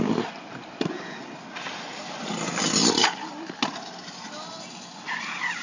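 Stunt scooter wheels rolling over paving, swelling into a loud rush about two and a half seconds in, with sharp clacks of the scooter hitting the ground about half a second in and about three and a half seconds in.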